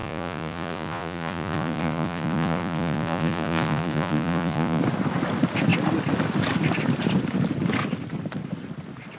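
A herd of horses galloping through shallow river water: a dense jumble of splashing and hoof strikes. It fades away over the last two seconds.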